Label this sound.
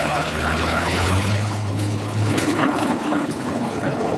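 bicycle on cobblestones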